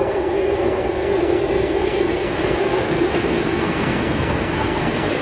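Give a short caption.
Two Class 37 diesel locomotives, each with an English Electric V12 engine, hauling a test train past at speed.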